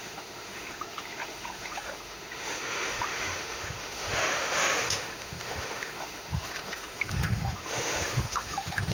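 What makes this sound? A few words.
water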